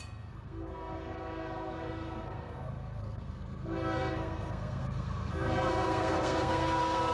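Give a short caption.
Railroad crossing bell ringing in a rapid steady beat while an approaching CSX freight locomotive blows its air horn in the grade-crossing signal: two long blasts, a short one and a final long one, each louder than the last.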